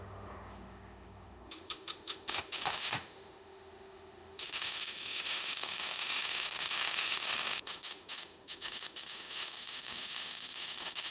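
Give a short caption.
Arc welding on a stack of leaf-spring steel plates: a few short sputtering strikes.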